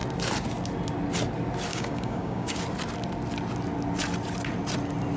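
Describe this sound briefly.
Thick butter slime being kneaded, folded and pressed by hand, giving irregular soft clicks, crackles and squishes, over a faint steady hum.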